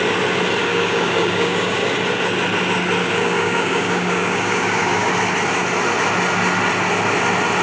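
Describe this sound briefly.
Tractor engines and a tractor-drawn forage harvester running steadily under load while chopping Mombaça grass, a constant drone.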